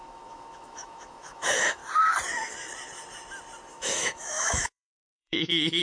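A small long-haired dog gives short breathy snorts, two pairs of them about two seconds apart. After a brief dropout, a steady pitched voice-like sound begins near the end.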